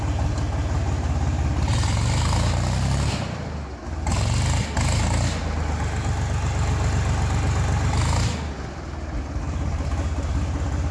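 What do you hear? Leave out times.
Tractor engine running steadily and revved up in several bursts.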